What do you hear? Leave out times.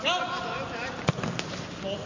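A football kicked on a hard outdoor court.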